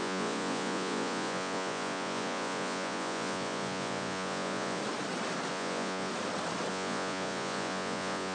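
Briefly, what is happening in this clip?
Small waterfall pouring over rock ledges: a steady rush of water.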